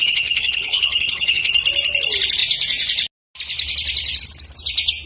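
Caged greater green leafbird (cucak ijo) singing a loud, rapid, buzzy trill. It breaks off for a moment a little after three seconds in, resumes slightly higher, and stops about five seconds in.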